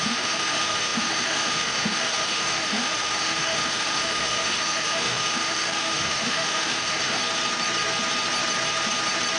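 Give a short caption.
Metal lathe running under a cut, its gear train giving a steady whine of several tones over the hiss of the tool turning down the outside of a metal tube.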